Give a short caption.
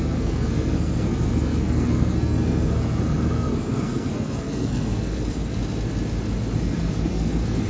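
Vehicle engine running steadily under load while climbing a mountain road, with road and wind noise.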